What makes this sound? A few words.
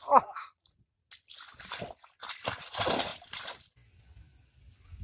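water splashing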